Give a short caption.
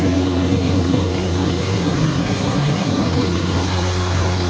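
Vehicle engines running steadily: a constant low hum with a wavering drone above it.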